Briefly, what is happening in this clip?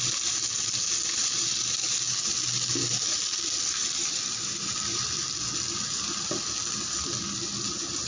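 Stuffed okra (ladies' finger) sizzling steadily as it shallow-fries in oil in a stainless steel kadai, its first side cooked. A wooden spatula turns the pieces, with a few light knocks against the pan.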